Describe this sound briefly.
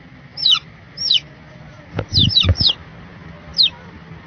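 Young chicks peeping: high calls, each falling in pitch, coming in quick runs of two or three and repeated over and over.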